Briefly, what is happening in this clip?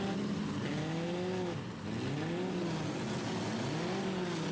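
Several demolition derby cars' engines revving hard over and over, their pitches rising and falling and overlapping.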